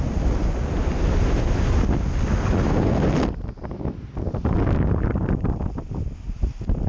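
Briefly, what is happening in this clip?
Wind rushing over an action camera's microphone from the airflow of paraglider flight.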